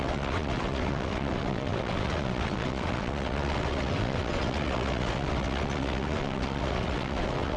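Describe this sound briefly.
Crushed limestone pouring from the discharge of a Metso 130 jaw crusher onto the conveyor belt beneath it, with the crusher running: a loud, steady, dense rumble of falling rock.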